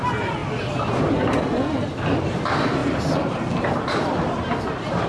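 Candlepin bowling alley ambience: background chatter with a few faint knocks from balls and pins on the lanes.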